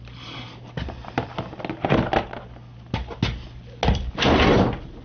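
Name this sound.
impact driver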